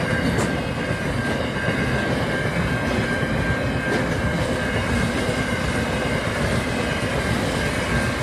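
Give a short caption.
Freight train of empty container flat wagons rolling past at speed: a continuous rumble and rattle of steel wheels on the rails.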